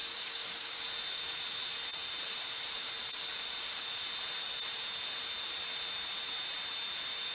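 CNC vertical milling machine running an end mill through a steel block: a steady hiss with a thin, high, constant whine, and a fainter low hum that stops shortly before the end.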